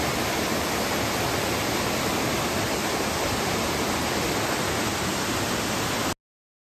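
Loud, steady rush of water, like a waterfall or torrent, that cuts off abruptly about six seconds in.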